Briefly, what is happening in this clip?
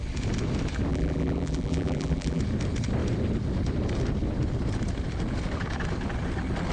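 Knobby mountain bike tyre rolling over dirt and loose gravel, with a steady clatter of small knocks from the bike rattling over the stones and wind on the microphone.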